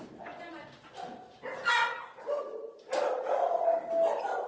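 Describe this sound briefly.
Dogs barking in irregular bouts, with a few longer drawn-out calls and short lulls in between.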